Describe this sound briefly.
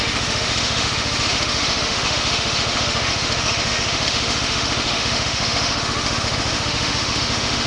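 Homemade engine-driven circular sawmill running steadily while its blade rips lengthwise through a log, with a constant low engine rumble.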